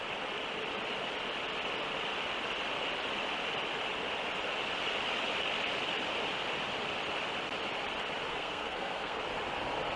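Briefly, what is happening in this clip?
Steady rushing wind noise on an outdoor camera microphone.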